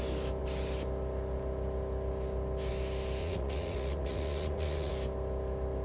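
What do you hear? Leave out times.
Air compressor running with a steady hum. Over it, an air spray gun hisses on and off, in quick short spurts and longer blasts, spraying black acrylic enamel onto steel wheels.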